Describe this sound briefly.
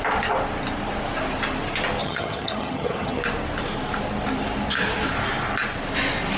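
A metal spoon stirring a thick, grainy sugar, baking soda and honey paste in a cut-glass bowl, knocking against the glass in irregular clinks and scrapes.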